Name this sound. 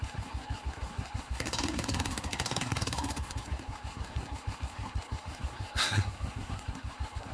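motorcycle engine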